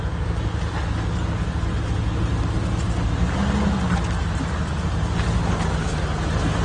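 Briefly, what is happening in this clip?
Jeep Cherokee XJ engine running at low revs as it crawls over a rutted trail, its pitch rising slightly a couple of times.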